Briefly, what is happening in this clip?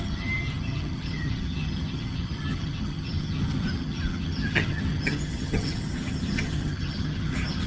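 Dawn ambience of scattered bird calls and whistles over a steady high insect drone.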